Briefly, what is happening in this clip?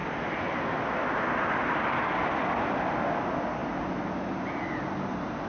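Small electric coaxial-rotor RC helicopter (Esky Big Lama) flying overhead, its rotors whirring against outdoor traffic noise that swells and fades several times.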